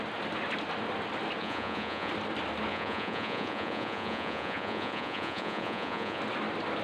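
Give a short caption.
Heavy rain falling steadily, a dense even hiss with many scattered sharp drop impacts.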